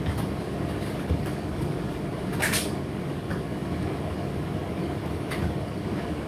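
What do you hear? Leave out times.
Indesit IDC8T3 condenser tumble dryer running: a steady hum from the motor and fan as the drum turns, with irregular light clicks and knocks from the tumbling load.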